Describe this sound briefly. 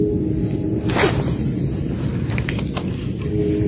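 Crickets or similar insects chirring steadily in a marsh, over a low background hiss, with a few light clicks.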